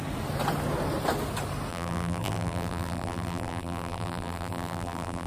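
Road traffic passing close by: the low rumble of car and van engines and tyres, swelling as a vehicle goes past near the middle.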